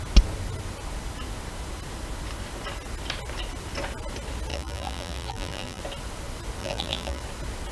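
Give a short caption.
Light metallic clicks and taps from a ratchet wrench and spark-plug socket being handled during a spark plug change.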